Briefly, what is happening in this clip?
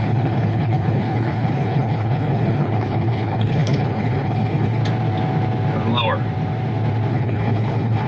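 Steady drone of a John Deere S700 series combine's engine held at high idle, heard from inside the cab while the feeder house raise speed calibration runs.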